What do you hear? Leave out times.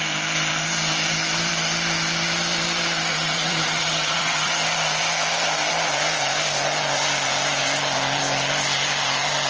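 Diesel engine of a pulling semi truck running flat out under load, a steady loud roar at constant high revs as it drags the sled.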